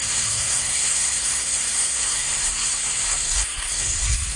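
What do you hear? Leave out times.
Fuel gas hissing steadily from an inverted gas canister pressed onto the fill valve of a live steam locomotive's gas tank, filling the tank.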